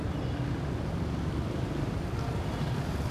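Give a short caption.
Steady low background rumble of outdoor ambience, like distant traffic, with no distinct events.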